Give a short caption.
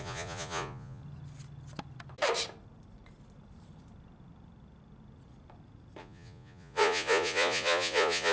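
Hand file rasping at the corners of a cut-out in a plastic panel in quick back-and-forth strokes.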